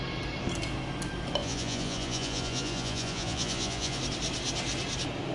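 Ground sabudana (sago) flour being rubbed through a fine mesh sieve with the fingers: a steady scratchy rasp, with a run of quick, even rubbing strokes from about one and a half seconds in until about five seconds in.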